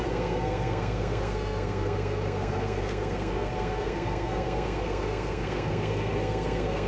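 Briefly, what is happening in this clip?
A small vehicle's engine running steadily while driving, with a whine that drifts gently up and down in pitch.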